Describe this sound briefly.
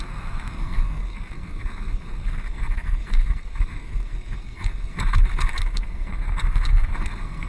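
Mountain bike riding fast down a dirt forest trail, picked up by an action camera in its housing: steady wind rush and tyre rumble, with several sharp knocks and rattles as the bike jolts over bumps and roots.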